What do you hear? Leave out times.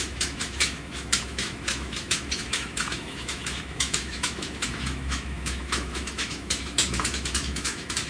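A flock of Eurasian tree sparrows chirping.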